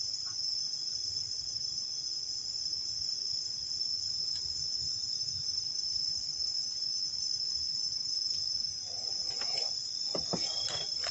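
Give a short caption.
Crickets and other night insects trilling in a steady, high-pitched chorus.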